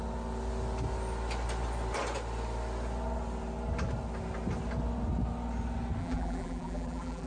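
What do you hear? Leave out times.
An engine running steadily.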